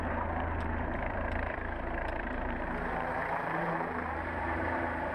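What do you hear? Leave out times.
Helicopter running close by: a loud, steady engine and rotor hum with a slight wavering in pitch.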